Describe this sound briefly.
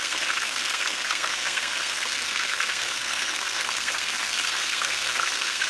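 Pork rib pieces frying in hot oil in a frying pan: a steady, loud sizzle that starts suddenly as the meat goes into the oil.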